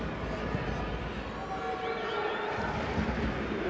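Stadium crowd ambience: a steady wash of many distant voices and murmur from the stands, with a faint high warbling tone, like a whistle, about two seconds in.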